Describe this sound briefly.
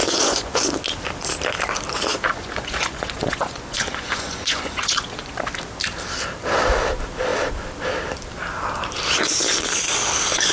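Close-miked eating sounds: a person biting and chewing spicy tteokbokki, fish cake and glass noodles, with many small mouth clicks and smacks and a few louder, longer noisy stretches.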